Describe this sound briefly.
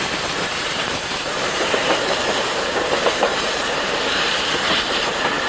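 GWR Castle-class steam locomotive and its train running along the track: a steady running noise with scattered sharp clicks of the wheels over the rail joints.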